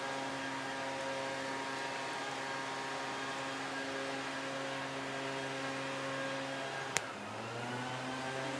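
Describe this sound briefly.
An engine running steadily at one pitch.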